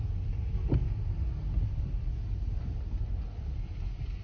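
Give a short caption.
Steady low rumble of a car driving slowly, heard from inside the cabin.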